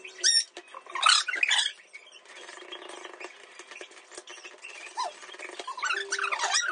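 Small animals squeaking and chirping in quick, irregular bursts, loudest about a second in and again near the end.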